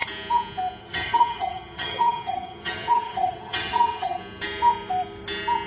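Black Forest cuckoo clock striking the hour: the cuckoo's two-note whistle, high then low, repeats about once every second, seven calls in all. Each call opens with a sharp strike that rings on.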